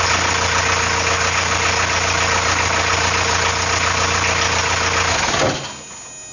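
1977 Volkswagen Rabbit (Mk1) diesel engine idling steadily, fully warmed up with the thermostat open, then shut off about five and a half seconds in.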